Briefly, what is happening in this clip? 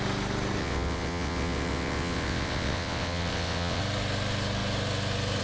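Briggs & Stratton Intech 6.75 OHV single-cylinder engine on a Snapper walk-behind mower running at a steady speed.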